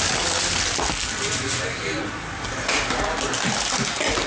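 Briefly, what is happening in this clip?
Crinkling and rustling of a foil trading-card pack wrapper as it is handled and opened, with the cards being handled.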